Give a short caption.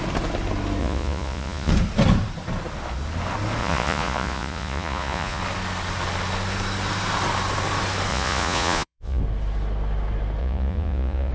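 Off-road truck engines running at low speed on a snowy trail.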